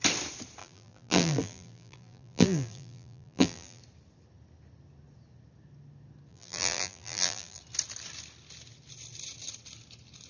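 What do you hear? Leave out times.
Axe chopping into saplings and small trees: about two dozen sharp, irregular strikes, some single and some in quick bunches, with short pauses between.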